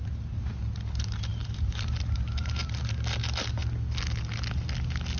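Clear plastic blind-bag wrapping crinkling and rustling in the hands as a toy is taken out, with louder crinkles about three and a half seconds in and near the end, over a steady low rumble.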